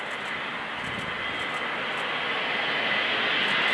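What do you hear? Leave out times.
Engines of a large military transport aircraft on approach, a rushing drone with a steady high whine, growing steadily louder as it nears.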